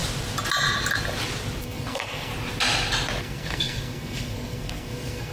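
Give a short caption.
Sharp clinks and taps of a metal measuring cup and spoon against a stainless steel mixing bowl and ingredient containers while flour and baking powder are measured out.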